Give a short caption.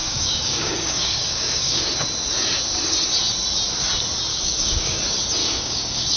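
Outdoor ambience of small birds chirping again and again over a steady high hiss.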